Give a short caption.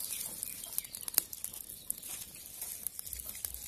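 Fire of dry straw and sticks crackling in a clay stove: many sharp pops and snaps over a hiss of flame, as a plucked chicken is singed in it.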